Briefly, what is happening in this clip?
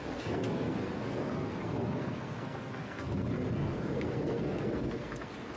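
Thunderstorm.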